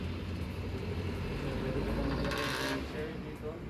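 Road traffic from a busy multi-lane street below, a steady low rumble of passing cars, with one louder vehicle sweeping past about two and a half seconds in.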